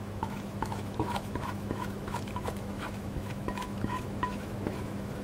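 A spatula scraping chocolate cream into a plastic piping bag, heard as a string of faint small clicks, rustles and short squeaks of the bag, over a steady low hum.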